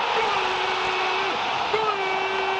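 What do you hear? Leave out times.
A football commentator's goal cry: shorter shouted calls.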